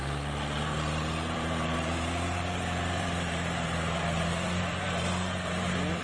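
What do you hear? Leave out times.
Shibaura compact tractor's engine pulling through paddy mud.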